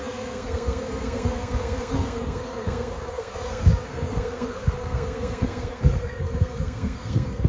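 A swarm of honey bees buzzing in a steady hum as they cluster on and crowd into a swarm-trap box. Irregular low thumps come through under the buzz, the strongest about three and a half seconds in.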